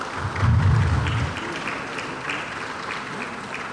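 Audience applauding, many scattered claps, with a brief low rumble about half a second in.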